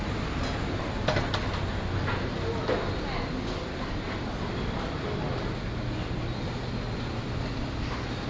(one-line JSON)
{"title": "臺中第二市場, Taichung City - Walking through the market", "date": "2016-09-06 17:22:00", "description": "Walking through the market, Traffic Sound", "latitude": "24.14", "longitude": "120.68", "altitude": "87", "timezone": "Asia/Taipei"}